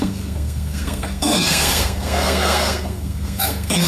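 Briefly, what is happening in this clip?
A man's heavy breathing from exertion during bodyweight push-ups.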